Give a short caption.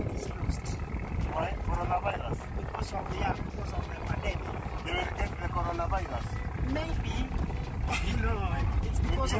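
Cabin noise of a Toyota safari van driving on a dirt track.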